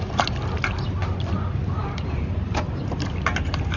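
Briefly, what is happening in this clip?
Hands rinsing fresh herbs, chilies and shallots in a steel bowl of water: splashing and trickling, with many short sharp splashes as the greens are swished about.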